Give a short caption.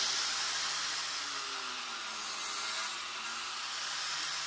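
Corded electric angle grinder with a cutoff wheel cutting off the metal-cored stud of a rubber coil-spring isolator.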